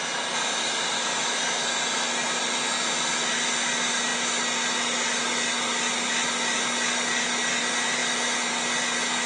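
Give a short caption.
Handheld electric heat gun blowing hot air onto a plastic fuel line to soften it, running steadily with a motor hum.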